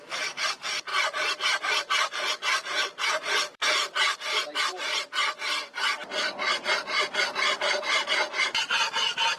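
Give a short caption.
Angle grinder with a sanding disc running against the steel of a leaf-spring cleaver blade.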